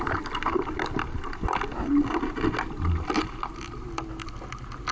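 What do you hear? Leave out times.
Underwater sound picked up by a submerged camera: irregular sharp clicks and crackles over a low rumble of moving water.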